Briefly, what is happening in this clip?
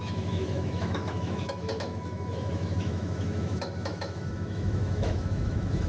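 Rice with vegetables stir-fried in a wok, sizzling, with a steel ladle clanking and scraping against the pan many times. A gas wok burner keeps up a steady rumble underneath.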